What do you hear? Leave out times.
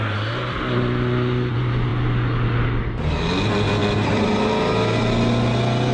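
Classic Mini Cooper S rally car's engine revving hard under acceleration.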